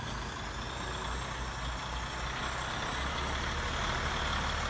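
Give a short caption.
Simulated diesel truck engine sound from a radio-controlled Scania tipper truck, running steadily with a deep drone and a faint high whine.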